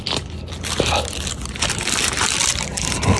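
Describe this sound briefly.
Irregular rustling and crinkling handling noise, with many light clicks and taps scattered through it.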